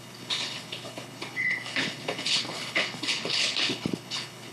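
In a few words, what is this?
kitten paws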